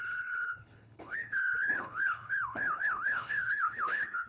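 A person whistling. A short rising note is held steady, then a longer whistle warbles up and down about four times a second before settling on a steady note near the end.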